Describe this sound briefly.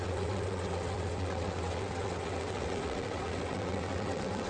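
Kubota DC-70 combine harvester cutting rice, its diesel engine running loud and steady under load.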